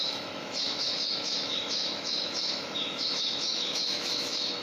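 Small bird chirping over and over, short high calls coming in quick runs of about three a second.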